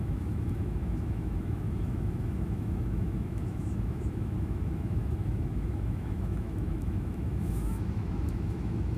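Steady low cabin rumble of a Boeing 737-800 on final approach, heard from a window seat: the CFM56-7B turbofan engines and the airflow over the airframe.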